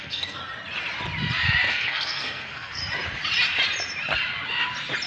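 Many birds chirping and squawking at once, a busy chorus of short overlapping calls and quick pitch glides.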